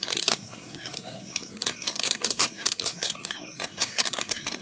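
A spoon tapping and clinking on the rim of a stainless steel bowl while chili powder is shaken off it onto raw chicken: irregular sharp taps, some in quick runs.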